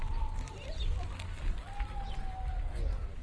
Walking around in the camping areal of the small town. Children and grown ups walking around or playing badmington or other games. kids on bicycles passing by, a zipper of a tent opening.
Enscherange, Campingareal
Umherlaufend im Campingareal der kleinen Ortschaft. Kinder und Jugendliche laufen umher oder spielen Badminton oder andere Spiele. Kinder auf Fahrrädern fahren vorbei, ein Reißverschluss von einem Zelt öffnet sich.
Enscherange, terrain de camping
Promenade dans le terrain de camping de la petite ville. Des enfants et adolescents se promènent ou jouent au badminton et d’autres jeux. Des enfants passent en vélo, le bruit de la fermeture éclair d’une tente.
Project - Klangraum Our - topographic field recordings, sound objects and social ambiences